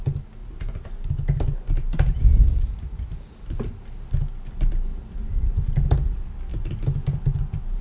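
Typing on a computer keyboard: irregular quick key clicks with soft low thuds from the keystrokes.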